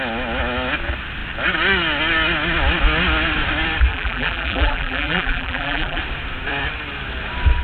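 KTM 105 supermini's two-stroke engine revving up and down with rapidly wavering pitch as the bike is raced over a rough motocross track, with a few dull low thumps.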